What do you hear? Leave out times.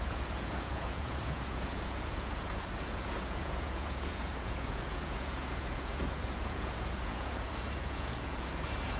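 Fast river water rushing over stones: a steady, even rush with a low rumble underneath.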